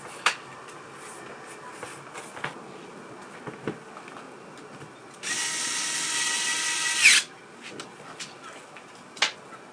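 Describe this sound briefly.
Small cordless electric screwdriver driving screws into a laptop's chassis.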